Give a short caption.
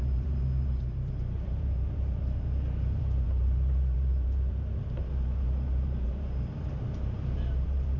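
Sportfishing boat's engines droning steadily while underway, heard from inside the cabin as a low, even rumble.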